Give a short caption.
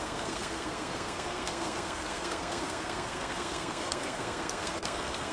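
Steady rain falling, a constant hiss with scattered drop ticks.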